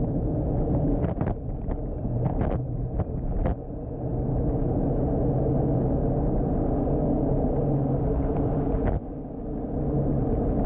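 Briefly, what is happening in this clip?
Segway Ninebot Max G30LP electric scooter riding along.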